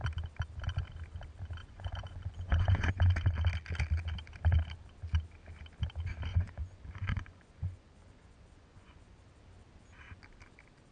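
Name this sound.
camera handling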